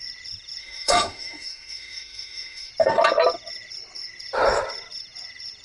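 Night insects chirring steadily in high-pitched pulsing tones. A few short knocks and rustles stand out over them, from camping gear being handled.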